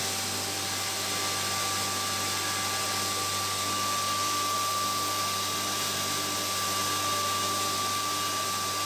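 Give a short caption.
A 3 HP grain pulverizer running steadily under load as grain is fed in and ground. Its high-speed mill gives a constant high tone over a loud, even rushing noise.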